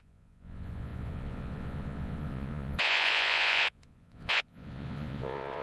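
Bursts of static from a scanner radio, with the low rumble of an approaching diesel freight locomotive between them. Near the end the locomotive's air horn begins to sound, a steady chord.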